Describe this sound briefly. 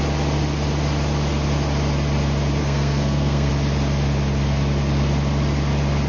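Large band sawmill running steadily with a low hum, its blade cutting lengthwise through a very large log.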